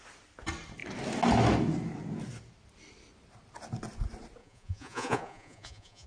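Hand-tool handling: a sharp knock with a short rattle about a second in, the loudest sound, then lighter metal clinks as an E12 Torx ratcheting wrench is taken from a foam-lined tray and set down on a metal surface.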